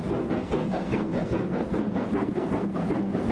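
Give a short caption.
GWR Hall class steam locomotive 6990 Witherslack Hall working hard with a train, its two-cylinder exhaust barking in quick, even beats from the chimney.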